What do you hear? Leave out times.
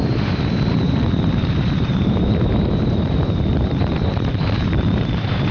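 Yamaha YZF-R3's parallel-twin engine running under heavy wind noise on the microphone while riding.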